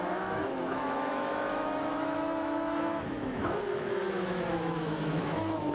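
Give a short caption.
BMW M3 race car's engine, heard from the cockpit, revving hard up through the gears, its pitch climbing under acceleration and falling sharply at each shift or lift-off.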